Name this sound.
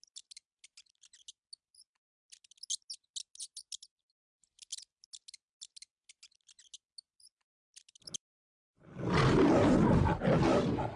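lion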